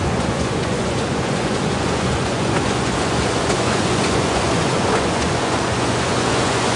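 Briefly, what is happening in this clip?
Ocean surf breaking and washing up a sandy beach.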